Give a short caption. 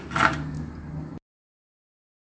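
Small screwdriver scraping and clicking against a screw and the rusty metal clock case in a run of sharp, irregular clicks.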